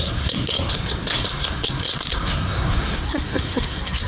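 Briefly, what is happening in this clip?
Packet crinkling and rustling as a seasoning sachet is cut open and shaken over a pot.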